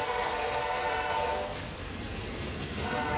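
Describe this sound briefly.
Norfolk Southern freight locomotive horn sounding a series of long blasts at a grade crossing over the deep rumble of diesel engines; the later blasts are fainter as the locomotives pass.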